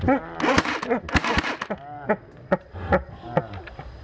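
Men crying out and shouting in short, pitched yelps that rise and fall, with scattered sharp clicks between them. The loudest shouting comes in the first two seconds. These are pained cries from men just hit by airsoft BBs fired at over 350 fps.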